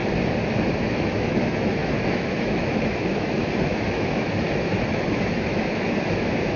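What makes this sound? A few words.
waterfall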